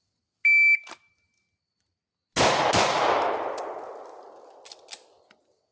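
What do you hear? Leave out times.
A shot timer's short start beep.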